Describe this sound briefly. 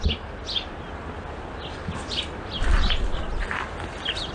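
Small birds chirping, many short high chirps repeated throughout.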